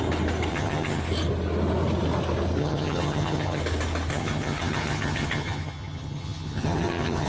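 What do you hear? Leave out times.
Komatsu PC200 excavator's diesel engine running steadily as it digs, with a few louder clanks and scrapes of the bucket against rock.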